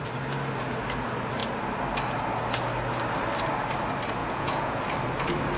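Scattered light metallic clicks and ticks as a loosened front brake caliper bolt is unscrewed by gloved hand, over a steady low hum.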